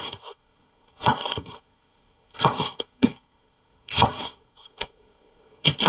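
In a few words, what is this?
knife chopping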